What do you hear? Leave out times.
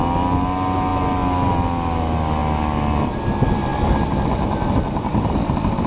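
Tomos Targa moped's small two-stroke engine under way, its pitch rising and falling as the throttle opens and closes.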